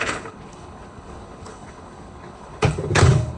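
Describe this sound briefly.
Plastic food packaging crinkling and rustling.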